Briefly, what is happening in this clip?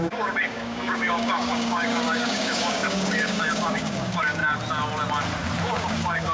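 Several jokkis (folk-racing) car engines racing on a gravel track, revving up and dropping back over and over as the drivers shift and lift through the corners.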